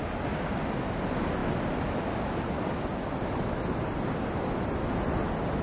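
Loud, steady rushing of a waterfall: whitewater pouring and churning over rocks.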